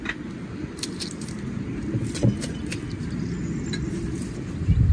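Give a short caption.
Metal garlic press clicking and clinking as it is loaded and squeezed.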